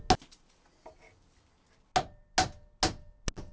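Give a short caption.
Hammer blows fitting a new wooden handle into a hammer head.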